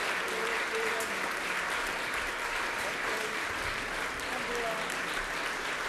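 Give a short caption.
Audience applauding steadily, with some voices calling out in the crowd.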